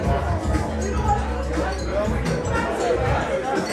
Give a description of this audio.
sweetwater tavern, 400 e congress st, detroit, mi 48226